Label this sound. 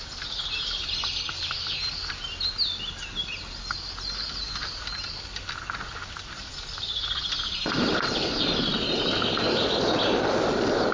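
mountain bike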